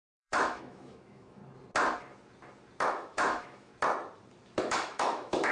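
A slow clap: single hand claps over a second apart, each trailing off in an echo, then quickening to about three a second near the end as several more people join in.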